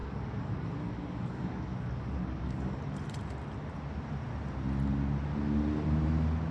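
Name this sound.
outdoor ambience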